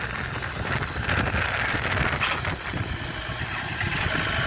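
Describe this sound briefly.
Diesel engine of a JCB 3DX backhoe loader running as the machine works.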